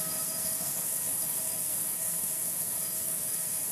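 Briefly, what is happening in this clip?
Aircraft cabin noise in flight: the engine and rushing air make a steady hiss with several steady whining tones over a low hum, unchanging throughout.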